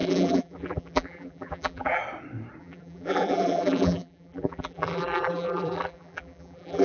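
Loud, exaggerated slurping from a drink can, in four long noisy slurps spread a second or two apart.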